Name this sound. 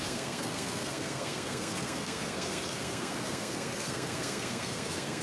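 rain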